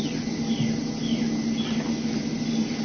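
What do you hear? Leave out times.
A bird chirping.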